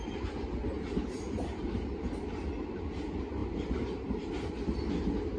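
Blue ICF passenger coaches rolling past on the rails: a steady rumble of the wheels on the track, with repeated clicks as the wheels pass over rail joints.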